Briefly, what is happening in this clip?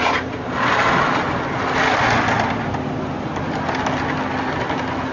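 On30 model railroad caboose and flatcar pushed by hand along newly laid track, their small metal wheels rolling and clicking over the rails and turnout: a test run of the new trackwork.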